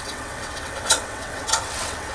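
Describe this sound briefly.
Light metallic clicks against the NAS's steel drive cage as a small screw is fitted.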